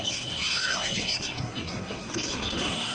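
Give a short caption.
Many birds chirping in a busy chorus of short, high chirps.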